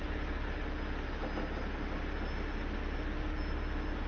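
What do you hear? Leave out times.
Heavy diesel engine of a 75-ton rotator tow truck running steadily under load while its boom is raised and its winch cables are let out, with a faint high whine over the engine note.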